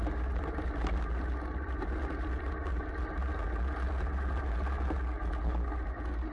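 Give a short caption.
A motor vehicle's engine running steadily as it drives over a rough dirt track, with a heavy wind rumble on the microphone and scattered knocks and rattles from the bumps.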